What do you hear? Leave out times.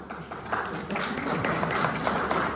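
Audience applause after a concert piece.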